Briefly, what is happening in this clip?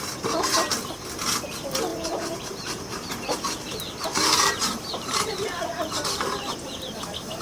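Metal pots and steel plates clinking and scraping as they are washed by hand, in scattered sharp knocks, with chickens clucking now and then.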